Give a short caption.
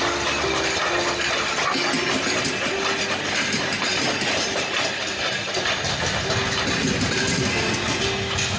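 Soviet class L steam locomotive (Л-2180) pulling away.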